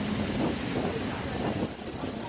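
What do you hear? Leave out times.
A PKP Intercity passenger train pulls into the platform with its coaches rumbling past.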